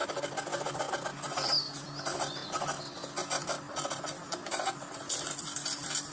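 Rapid, irregular scratching strokes of a drawing or painting tool on cold-pressed watercolour paper, with a steady low hum underneath.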